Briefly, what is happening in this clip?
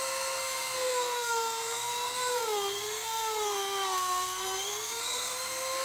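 Corded Dremel rotary tool with a cut-off blade cutting through an ATV tire's bead and its steel belts at the rim. Its high motor whine dips and rises in pitch as the blade bogs in the rubber and recovers.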